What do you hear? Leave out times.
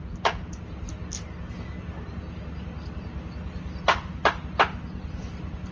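Small kitchen knife cutting vegetables on a hard table.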